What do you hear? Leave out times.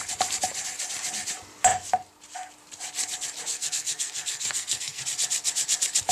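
A valve being hand-lapped into its seat in a Sabb J2 marine diesel cylinder head with grinding paste: rapid back-and-forth rasping strokes as the valve is twisted against the seat.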